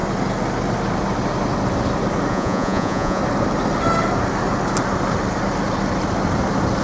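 Steady road traffic noise, with a faint low hum running under it.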